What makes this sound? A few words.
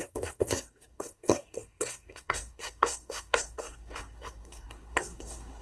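spoon and bowl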